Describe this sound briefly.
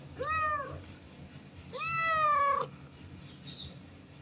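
Tabby cat meowing repeatedly.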